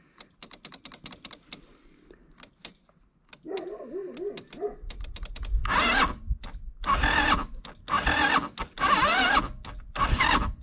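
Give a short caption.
Animals calling in two spells of loud, repeated calls with a quieter stretch between.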